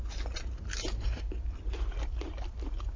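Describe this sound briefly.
Close-miked biting and chewing of a crisp pan-fried flatbread with a green filling, dense irregular crunching clicks throughout.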